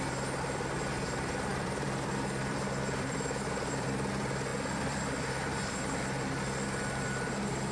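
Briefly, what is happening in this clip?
Airbus light helicopter running on the ground with its rotors turning: a steady high turbine whine over a low, constant rotor hum.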